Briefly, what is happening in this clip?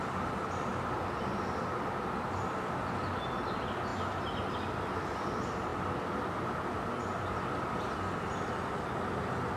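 Steady drone of distant traffic.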